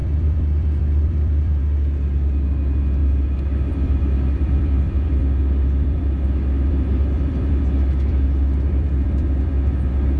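Airbus A321 jet engines heard inside the cabin from a window seat over the wing during the climb after takeoff: a loud, steady low rumble with a faint steady whine above it.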